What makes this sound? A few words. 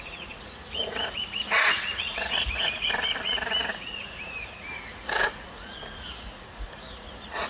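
macaw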